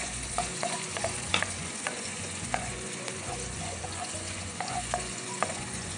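Chopped onions and curry leaves frying in hot oil in a nonstick kadai, sizzling steadily, while a spatula stirs them with scattered light scrapes and taps against the pan.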